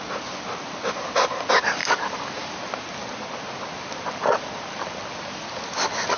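Golden retriever gnawing on a wooden stick: scattered crunches and cracks of wood between its teeth, with one loud sharp crack about four seconds in.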